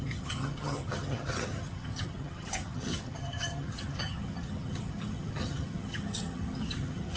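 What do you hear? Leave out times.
Eating utensils clinking against bowls and plates at a meal: many small sharp clicks at irregular intervals.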